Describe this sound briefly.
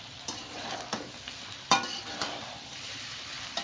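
Metal spatula stirring and scraping cooked rice against a steel wok as it is mixed into the mango masala, over a light sizzle from the pan.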